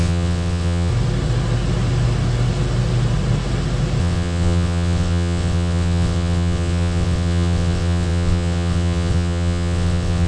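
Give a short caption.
Steady low mechanical hum that holds level throughout.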